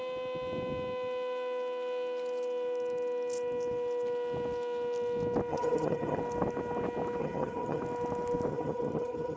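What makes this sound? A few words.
gas burner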